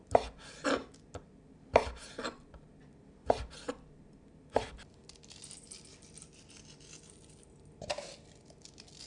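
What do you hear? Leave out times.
Chef's knife cutting raw chicken breast on a wooden chopping board: irregular sharp knocks of the blade on the board, some in quick runs.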